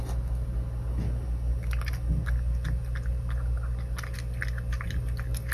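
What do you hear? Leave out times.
A cat crunching dry kibble, a steady run of small crisp crunches as it chews.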